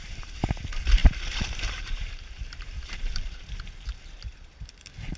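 Mountain bike riding down a rough dirt forest trail, heard from a camera on the rider: a rumbling rush of wind on the microphone, with frequent knocks and rattles from the bike over bumps and a heavy jolt a little under a second in.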